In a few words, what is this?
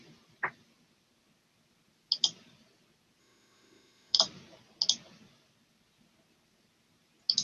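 computer clicks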